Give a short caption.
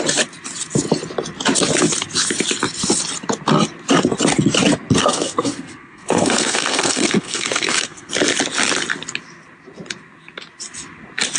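Cardboard packaging of a Sony ZV-E10 camera box being handled and opened by hand: intermittent bursts of scraping, rustling and tearing as flaps are pulled open.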